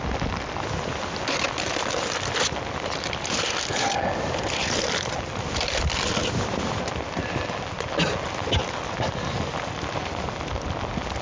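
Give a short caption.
Campfire crackling and popping under a cast-iron Dutch oven, over a steady sizzling hiss from the steaming pot.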